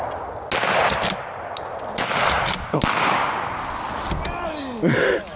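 Footsteps crunching through dry leaf litter, broken by several sharp cracks. A short cry with a falling pitch comes near the end.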